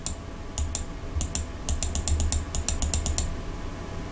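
Computer keyboard keys tapped over and over, each press a sharp double click. The taps are spaced out at first, then come fast for about a second and a half, and stop about a second before the end. This is the sound of stepping a chart replay forward.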